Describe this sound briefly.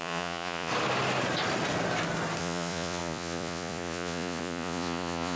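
John Deere tractor diesel engines running while they pull loaded sugar beet trailers, the engine note changing from shot to shot.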